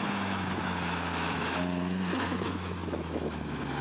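Exhaust note of a 2008 Mitsubishi Lancer GTS's 2.0-litre 4B11 four-cylinder through a Tsudo S2 cat-back exhaust with an RRM test pipe and aftermarket intake, running at steady revs with a brief louder stretch about two seconds in.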